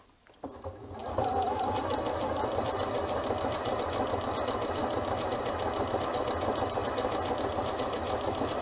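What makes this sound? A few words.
sewing machine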